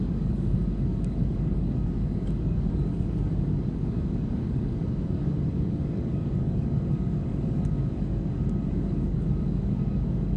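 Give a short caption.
Cabin noise of an Airbus A340-500 in its climb after takeoff: its four Rolls-Royce Trent 500 engines and the airflow make a steady, low rumble heard inside the cabin, with a faint high whine above it.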